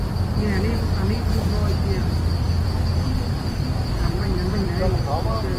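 Insects in the trees keeping up a steady, shrill, high-pitched trill, with faint wavering voice-like sounds underneath.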